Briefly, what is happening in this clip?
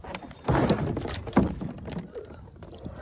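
A fishing kayak being moved about on the water: knocks and water noise against the hull.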